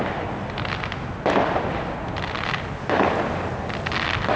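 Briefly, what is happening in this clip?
Amateur consumer fireworks going off in the air.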